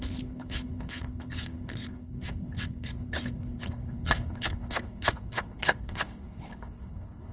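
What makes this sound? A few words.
ratchet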